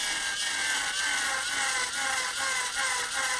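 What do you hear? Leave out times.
Angle grinder grinding a steel hatchet head, taking down high spots on its pitted face.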